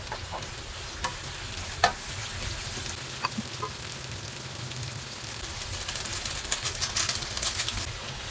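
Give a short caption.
Sliced onions and tomatoes frying in a frying pan with a steady sizzle.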